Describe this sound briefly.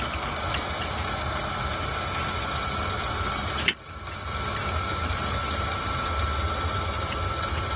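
A steady engine-like rumble with a constant hum, picked up by an underwater camera.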